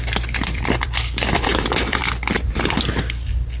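A pack of flash tinsel being handled: a quick, uneven run of plastic crinkling and crackling for about three seconds that stops near the end.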